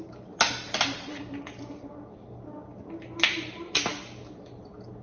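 Snow crab leg shells cracking sharply four times, in two pairs: one pair about half a second in and another about three and a half seconds in.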